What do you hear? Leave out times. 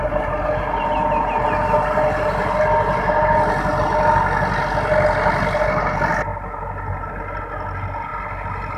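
Massey Ferguson 385 tractor's four-cylinder diesel engine running steadily as it drives a rotavator through a flooded field.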